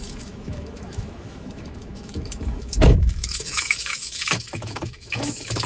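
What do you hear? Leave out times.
Clicks and rattles of handling inside a car.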